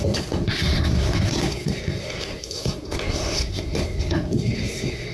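Scattered taps, rubs and rustles of small hands handling an inflated rubber balloon and pressing stick-on card pieces onto it.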